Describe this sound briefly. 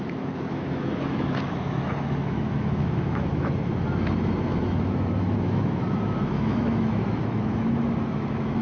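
Heavy trucks on a road.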